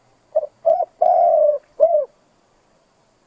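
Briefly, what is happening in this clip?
Spotted dove cooing.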